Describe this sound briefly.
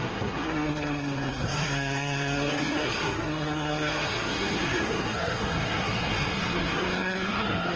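Vortex Mini Rok 60cc single-cylinder two-stroke kart engine at racing speed, heard onboard: its pitch climbs along the straights and drops as it slows for the corners, again and again.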